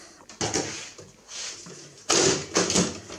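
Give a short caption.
Plug-in relay modules of an HP 3495A scanner being pulled out of their edge connectors and handled against the sheet-metal chassis.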